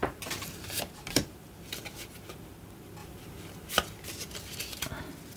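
Pokémon trading cards being handled: a scatter of light taps and flicks as cards are set down on a playmat and slid through by hand, loudest about three and a half seconds in.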